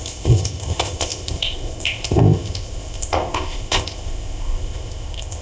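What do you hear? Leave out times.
Cumin seeds crackling in hot mustard oil.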